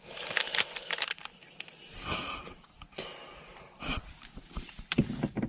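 Plastic crinkling and rustling with a sharp click and a few soft knocks, as an adhesive dash-cam mount is handled and pressed onto the inside of a car windscreen.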